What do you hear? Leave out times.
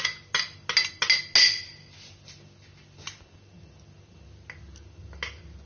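Spoon tapping on a small bowl held upside down over a mixing bowl to knock the flour out: a run of light clinks.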